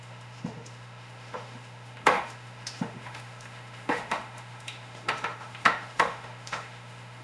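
Turon (banana spring rolls) frying in shallow oil in an aluminium pan: a faint steady sizzle broken by irregular sharp pops and clicks.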